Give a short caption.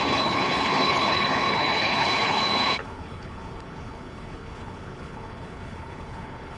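A KC-10 Extender's jet engines whine loudly at close range as it taxis, with steady high-pitched tones.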